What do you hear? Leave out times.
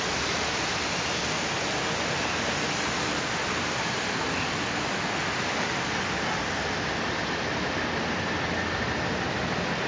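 Steady city traffic on a rain-wet street below, heard as a constant even hiss of tyres and engines.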